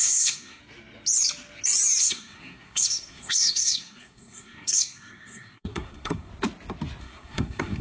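A run of about six short, shrill, high-pitched chirping calls from small furry animals. About six seconds in, they give way to a quick series of sharp clicks and scrapes.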